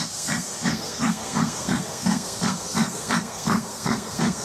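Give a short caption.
Saddle-tank steam locomotive hauling a goods train.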